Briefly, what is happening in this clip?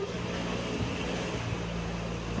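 Fishing boat's diesel engine droning steadily under way, with the bow wave rushing and splashing along the hull and wind on the microphone.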